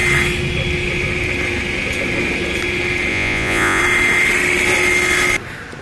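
Engine running under load as a cable pulls a tree stump out of the ground, with a steady high whine over the motor that grows louder about three and a half seconds in. It cuts off abruptly near the end to a much quieter, steady engine sound.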